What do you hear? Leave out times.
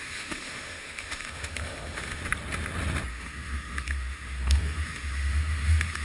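Water rushing and spraying past a windsurf board planing over choppy water, with wind buffeting the action-camera microphone in a low rumble.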